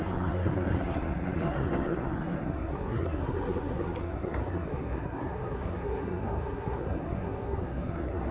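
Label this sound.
ship engine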